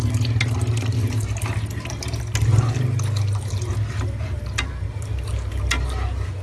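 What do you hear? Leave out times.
Milk poured in a thin stream into a simmering cream sauce in a frying pan while a wooden spatula stirs it, with scattered small clicks. A steady low hum runs underneath and is the loudest thing throughout.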